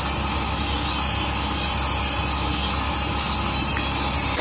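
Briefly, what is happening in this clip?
Small RC toy helicopter's electric motors and rotors whining steadily.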